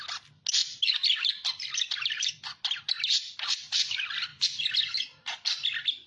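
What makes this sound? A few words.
budgerigar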